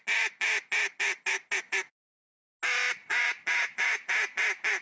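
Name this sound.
duck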